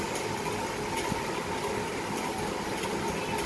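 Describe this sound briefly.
A steady mechanical hum with an even hiss under it, holding the same level throughout.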